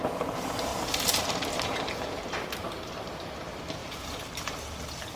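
Panko-breaded chicken thighs deep-frying in a pot of hot oil: a steady sizzle with scattered crackles and pops, easing slightly over the few seconds.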